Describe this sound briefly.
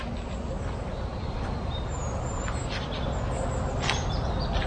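Footsteps crunching through dry leaf litter and twigs, with scattered sharp snaps, and faint birds chirping high above.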